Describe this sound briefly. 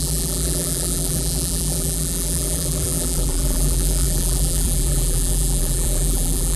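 Steady hiss and low hum of an airbrush spraying paint inside a hobby spray booth with its extractor fan running.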